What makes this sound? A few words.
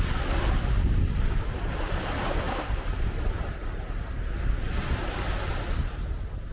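waves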